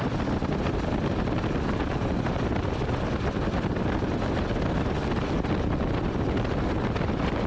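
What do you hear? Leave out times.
Royal Enfield Classic 350's single-cylinder engine running steadily as the motorcycle rides along, mixed with heavy wind noise on the microphone.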